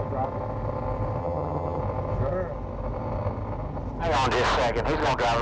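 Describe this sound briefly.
Caterpillar diesel of a Peterbilt 359 big rig running steadily at rest.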